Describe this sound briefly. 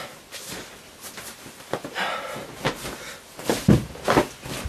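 Clothing rustling as a shirt is pulled off over the head and a T-shirt pulled on, in three short swishes.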